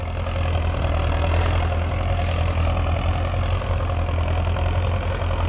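Belarus 1025 tractor's turbocharged four-cylinder diesel running steadily under load, a low, even hum, as it pulls a tillage implement through the field.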